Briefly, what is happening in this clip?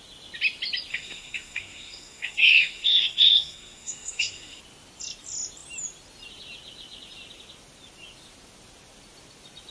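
Songbirds calling and singing in short bursts of quick chirps and rapid trills.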